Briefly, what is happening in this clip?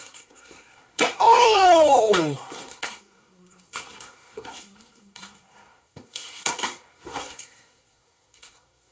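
Small hard plastic clicks and knocks as toy wrestling figures and a miniature table are handled and set down in a toy ring.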